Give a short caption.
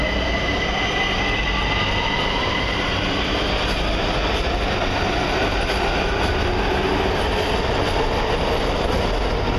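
Washington Metro train in an underground station, its electric traction motors whining upward in pitch over heavy wheel and rail rumble as it pulls away. After a brief cut, a train runs past with a whine that falls slowly as it slows.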